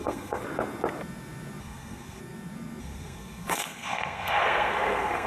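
A single rifle shot from an AR-15 about two-thirds of the way in, a sharp crack whose report trails off over about two seconds; the propane canister it is aimed at does not go off. Four light clicks come in quick succession near the start.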